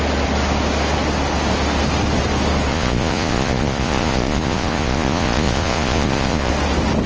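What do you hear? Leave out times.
Wind buffeting the microphone on a moving riverboat, a steady rushing noise, over a constant low drone from the boat.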